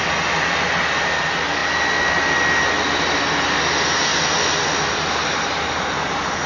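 Airbus A320 jet engines running at the airport: a steady hiss with a thin high whine over it.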